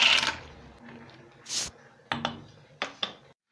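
Dry rigatoni poured from a bowl into a stainless steel pot of boiling salted water, a loud rushing clatter and splash that dies away about half a second in. A few light metallic clinks and knocks follow.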